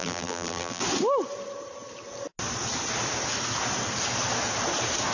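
Water splashing and churning from a swimmer's front crawl strokes close by, a steady wash of noise. About a second in, a short pitched sound rises and falls, the splashing goes muffled for about a second and cuts out briefly, then it resumes.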